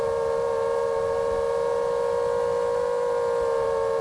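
5-inch FPV quadcopter's brushless motors (T-Motor F60 Pro II 2207 2500Kv) with three-blade props whining at a steady cruise throttle. The pitch dips slightly at the start, then holds with only a small waver.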